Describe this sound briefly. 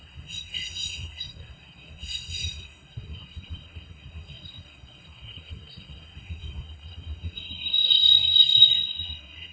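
Birds chirping now and then over a steady low rumble.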